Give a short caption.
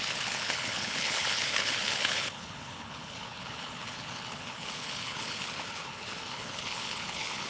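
Smoked back bacon sizzling loudly and steadily in a frying pan over a wood fire, with a few sharp crackles.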